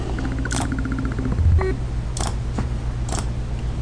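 Three short computer mouse clicks spread over a few seconds, over a steady low hum.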